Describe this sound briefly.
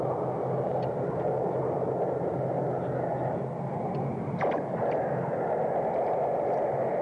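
Track-laying gantry machine running.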